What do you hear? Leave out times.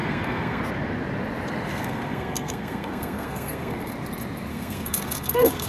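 Small Yorkshire terriers playing, with a few short yips and whimpers scattered through, over a steady background rush.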